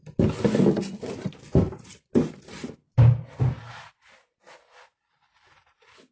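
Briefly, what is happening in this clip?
Rustling and rubbing of things being handled and moved around, with scattered knocks and clicks in between.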